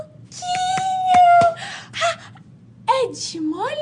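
A woman's high, wordless wail, holding one long note for about a second, with a few sharp clicks over it. Near the end her voice dips low and then rises again.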